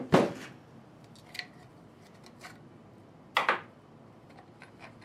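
Metal clicks and knocks from handling an aluminium pipe clamp (the cold ring) on a black HDPE pipe fitting as it is taken off after a fusion weld: two sharp knocks at the start, light clicks, and a louder clank a little after halfway.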